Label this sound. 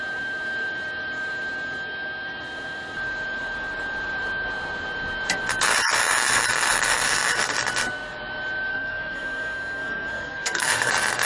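welder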